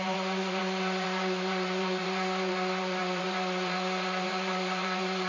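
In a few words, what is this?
orbital sander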